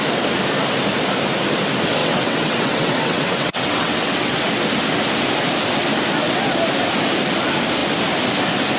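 Steady rushing of a large waterfall plunging into a pool, with a momentary break in the sound about three and a half seconds in.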